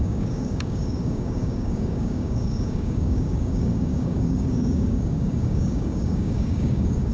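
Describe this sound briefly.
Crickets chirping in a steady run of evenly spaced high-pitched pulses, over a continuous low rumble of wind on the microphone.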